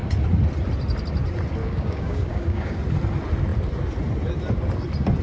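Boat under way: a steady low rumble of engine and water, with wind buffeting the microphone.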